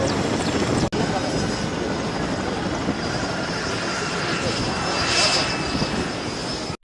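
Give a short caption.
Mil Mi-8-family military helicopter landing.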